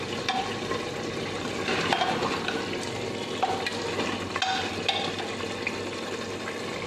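Mutton, arbi and spinach masala sizzling and bubbling in a pressure-cooker pot as it is fried down, while a metal ladle stirs it. The ladle scrapes and clinks against the pot now and then.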